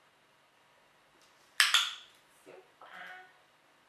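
Hand-held dog-training clicker pressed and released about two seconds in: a sharp, loud double click marking the Sheltie's imitation of lying down. A woman's voice follows briefly.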